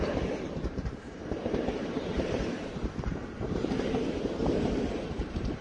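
Polregio passenger coaches rolling past on the track, wheels clacking over rail joints, the rumble swelling and fading every two seconds or so.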